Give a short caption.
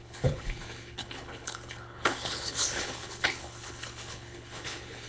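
Close-miked eating sounds: soft chewing and handling of food.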